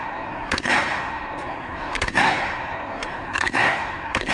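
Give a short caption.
AR-15-style rifle shots fired in a long, irregular string, often in quick pairs, each with a short echo.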